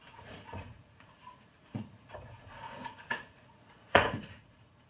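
Wooden boards handled on a workbench: soft scraping and light knocks, with one sharp wooden knock about four seconds in as a side board is set against the box base.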